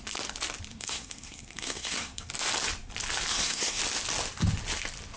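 Plastic shrink-wrap film being cut open and pulled off a wrapped flag, crinkling and crackling, thicker in the second half, with a low thump a little before four and a half seconds in.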